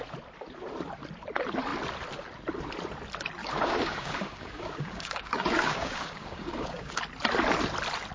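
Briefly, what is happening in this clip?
Kayak paddle strokes.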